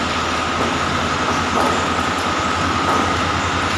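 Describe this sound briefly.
Steady mechanical running noise with a constant high whine over a low hum, and a few light knocks.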